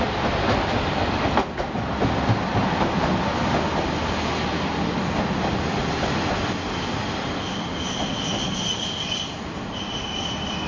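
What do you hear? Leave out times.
The Yufuin no Mori diesel limited express train pulling into the station.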